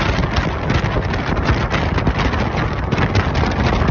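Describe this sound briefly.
Steady rush of wind on the microphone and road noise from a moving vehicle travelling at speed, with no let-up.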